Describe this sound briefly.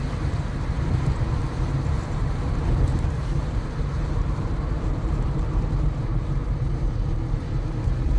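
A car driving, giving a steady low rumble of engine and road noise.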